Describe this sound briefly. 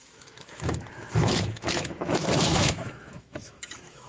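Irregular clattering, knocks and rustling from someone moving hurriedly past a plastic crate and over dry leaves, with the camera being handled.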